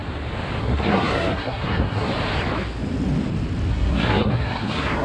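Freefall wind rushing over the camera's microphone, loud and buffeting, swelling and dipping every second or so.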